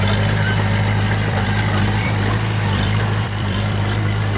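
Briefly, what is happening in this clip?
Bulldozer's diesel engine running steadily.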